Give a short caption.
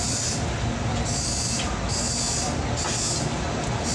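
Light clicks and taps of hands handling wire on a CRT television chassis.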